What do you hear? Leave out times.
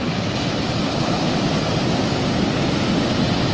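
Heavy surf breaking and white water washing up the beach: a steady rushing noise with no distinct crashes standing out.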